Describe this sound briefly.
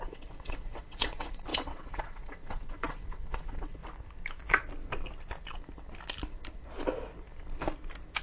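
Close-miked mouth sounds of a person eating malatang: steady wet chewing clicks of chewy noodles.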